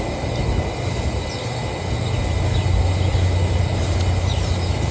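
Outdoor background noise: a steady low rumble that grows a little louder about two seconds in.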